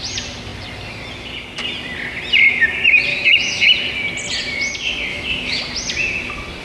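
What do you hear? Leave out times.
Small birds chirping.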